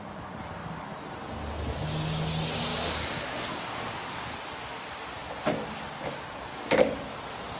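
Skateboard on brick paving: a low rumble swells and fades a couple of seconds in, then the board snaps with a sharp clack, a small knock follows, and the loudest clack comes about a second later as the board hits the ground on the trick's landing.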